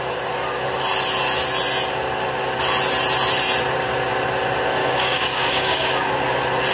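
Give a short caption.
Belt-driven abrasive cut-off saw running steadily, its wheel grinding through steel bar stock in six short cuts.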